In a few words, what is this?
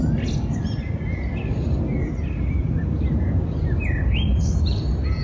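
songbirds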